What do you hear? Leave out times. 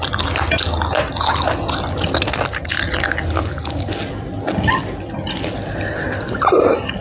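Close-miked mouth sounds of a person chewing mouthfuls of rice and fried fish eaten by hand, a run of irregular wet smacks and sharp clicks.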